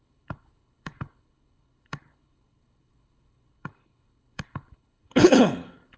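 Computer mouse button clicking, single clicks and quick pairs a second or so apart, while text is selected on screen. Near the end there is a brief, louder noise of unclear source.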